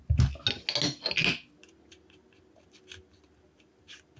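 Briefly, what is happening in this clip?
Small metal parts clicking and clinking as a thin steel circular saw blade is fitted onto its shaft and the nut is tightened with small open-end wrenches, in a few busier clusters of clinks and taps rather than a steady run, over a faint steady hum.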